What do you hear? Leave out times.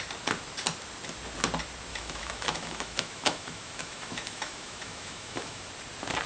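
Kittens' paws and claws scrabbling on a fabric office chair: irregular light taps and scratches.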